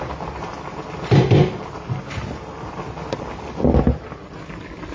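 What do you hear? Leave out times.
Pot of peanut soup simmering with a steady bubbling hiss, broken by a few knocks and clatters.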